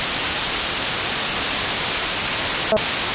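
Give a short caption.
Loud, steady hiss of static, brightest in the high end.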